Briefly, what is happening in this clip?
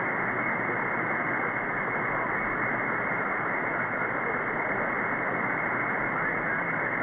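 Steady static hiss from an SDRplay RSPduo receiver tuned to 1.930 MHz on the 160-meter ham band, heard between transmissions.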